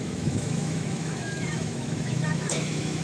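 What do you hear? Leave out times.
Small motorcycle engines idling steadily, with people talking indistinctly around them.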